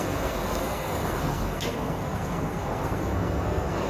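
City street ambience: a steady rumble and hiss of passing traffic, with one short sharp click about two seconds in.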